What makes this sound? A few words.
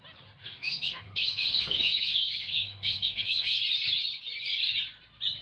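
zebra finch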